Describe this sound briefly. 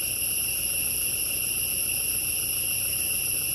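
Steady, high-pitched chorus of forest insects, several shrill tones held without a break, over a low rumble.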